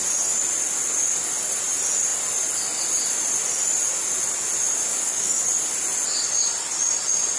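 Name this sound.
insects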